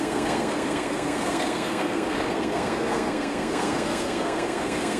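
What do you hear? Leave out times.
Subway train running through the station: a loud, steady rumble of steel wheels on the rails.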